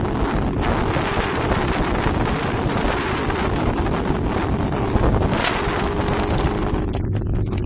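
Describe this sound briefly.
Wind rushing over the microphone of a motorcycle at riding speed, with the motorcycle's engine running steadily underneath.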